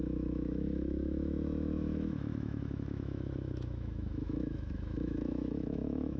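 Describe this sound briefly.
KTM 500 enduro dirt bike's single-cylinder four-stroke engine running under way, its pitch rising and falling with the throttle. Scattered knocks and rattles from the bike going over bumps on the dirt trail.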